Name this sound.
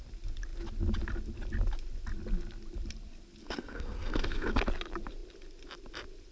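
speargun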